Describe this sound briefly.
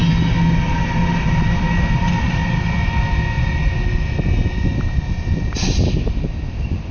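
VR double-decker Intercity train rolling slowly past on electric-locomotive haulage: a steady rumble of wheels on rails.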